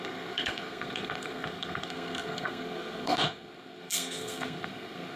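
Handling noises: scattered light clicks and taps, then a sharp knock about three seconds in and a second, softer knock a moment later.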